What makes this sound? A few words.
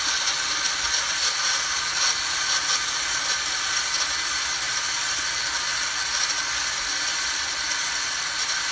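toy car motor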